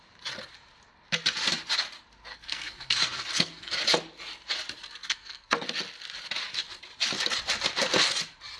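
White moulded foam pipe-insulation half-shells scraping, creaking and knocking against steel heating pipes as they are pushed into place, in irregular bursts of rubbing and crackling from about a second in. The gap between the two pipes is too narrow, so the shells are being forced and will not seat.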